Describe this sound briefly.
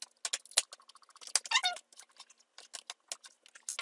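Screwdriver undoing the screws of a plastic laptop base, in sped-up footage: a scatter of quick clicks and short high squeaks.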